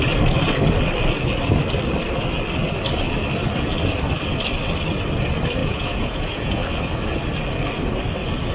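Steady rush of wind on the microphone mixed with rolling road noise from a bicycle on the move, with faint scattered ticks and rattles.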